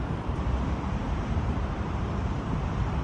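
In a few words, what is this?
train rumble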